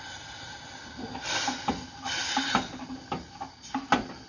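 Kitchen work on the sweet vinegar: two short bursts of hissing, then several light clinks and knocks of utensils against a pot or bowl.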